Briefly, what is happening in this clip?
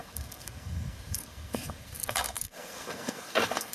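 Metal fishing lures and a snap swivel clicking and jangling as they are handled and clipped together.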